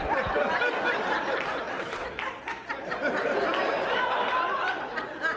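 Audience laughing: a dense crowd of many voices laughing together, easing off near the end.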